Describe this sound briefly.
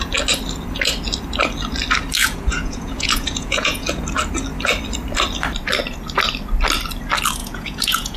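Close-miked chewing of a bacon maple long john donut: a steady run of sharp, irregular clicks and crunches as the bite is worked in the mouth.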